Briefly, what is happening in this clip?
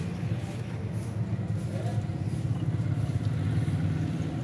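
Street traffic noise with a motor vehicle's engine running steadily close by, a low even hum, and a few sharp clicks.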